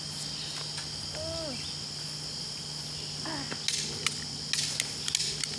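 Toy cap-gun revolver clicking: about nine sharp, irregular clicks over the last two and a half seconds, over a steady high insect drone.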